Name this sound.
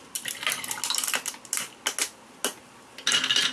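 ice in glass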